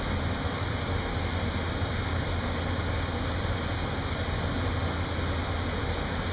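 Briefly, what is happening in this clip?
LA Metro Red Line subway car departing the station, heard from inside the car: a steady low rumble of the train running on the rails, with no change in level.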